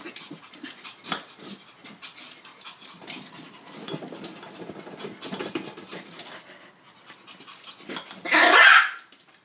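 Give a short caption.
Yorkshire terrier at play, panting, with many small clicks and scuffles of paws and claws on a tile floor.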